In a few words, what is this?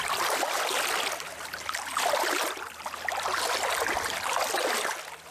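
water splashing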